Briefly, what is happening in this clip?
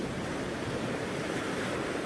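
Ocean surf washing onto a beach.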